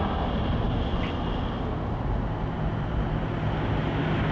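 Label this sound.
train horn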